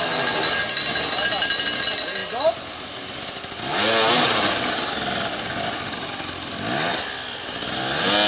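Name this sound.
dirt bike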